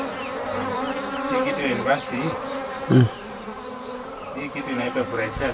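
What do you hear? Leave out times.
Honeybees buzzing at close range.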